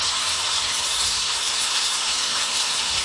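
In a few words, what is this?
cordless drill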